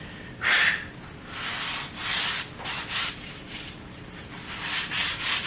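Sandpaper rubbed by hand over an MDF panel, scuffing off the raised fibres ('fuzz') left by the CNC cut. The strokes are irregular, the strongest about a second in, and quicken into a run of short, rapid strokes near the end.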